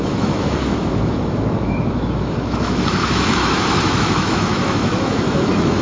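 Low puttering of a small fishing boat's engine across open water, under wind on the microphone and the wash of the sea; the wind hiss swells through the middle and eases near the end.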